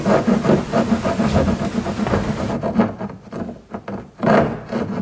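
Four-way hand file rasping across the coped end of a baseboard in short scraping strokes, finishing off the cope profile. The strokes pause about three seconds in, then come back louder near the end.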